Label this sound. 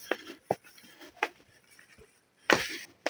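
footsteps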